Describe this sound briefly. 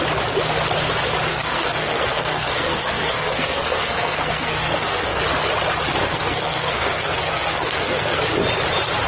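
Small shallow stream rushing and splashing steadily over its bed, a constant watery rush.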